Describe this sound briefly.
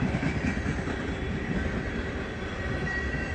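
Railroad tank cars of a freight oil train rolling past: steel wheels rumbling and clacking over the rails, with a thin, high wheel squeal that comes and goes.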